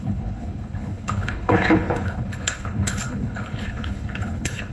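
Metal spoon clinking and scraping against a small ceramic bowl while stirring hot water into crushed chili, garlic and sugar to dissolve the sugar. Irregular sharp clicks and knocks, the loudest with a short ring a little under two seconds in.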